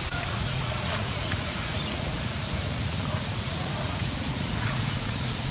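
Steady rural outdoor ambience: a low hum and an even hiss, with faint, short high chirps repeating now and then.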